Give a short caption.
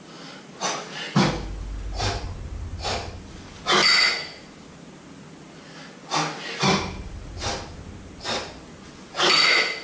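A man breathing hard through a set of double kettlebell jerks.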